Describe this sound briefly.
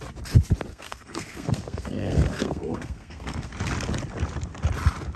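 Close rustling and knocking from the camera being handled and moved about.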